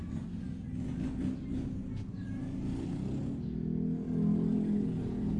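Steady low rumble of stroller wheels rolling over rough, cracked concrete, getting louder a little past the middle.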